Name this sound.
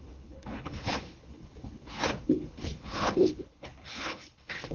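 dough handling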